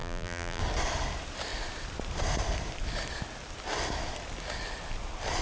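A cyclist breathing hard while climbing a steep road gradient, with a heavy breath about every second and a half, over wind rumbling on the microphone.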